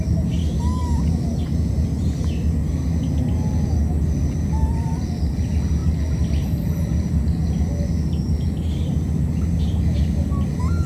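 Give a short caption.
A steady low rumble of outdoor background noise.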